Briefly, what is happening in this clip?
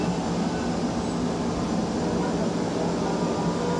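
Manchester Metrolink T68 tram heard from inside the car while running: a steady rumble with a constant low hum.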